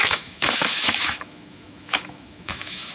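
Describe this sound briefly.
Pages of a paper junk journal in a ring-binder folder being turned and handled: rustling and crinkling of paper and plastic in several bursts.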